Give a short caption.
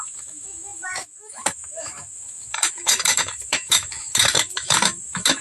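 Aluminium pressure cooker lid being seated and locked by hand.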